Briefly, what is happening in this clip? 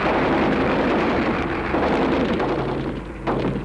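Low-flying Lancaster bomber's piston engines droning, with rapid machine-gun fire rattling over them.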